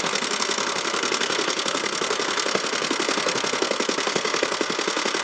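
Petter A1 single-cylinder, air-cooled petrol stationary engine running steadily at speed, with a fast, even beat of exhaust pulses.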